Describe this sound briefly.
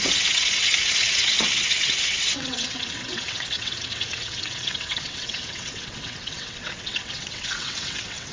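Fish sizzling on a hot sadj pan over a campfire.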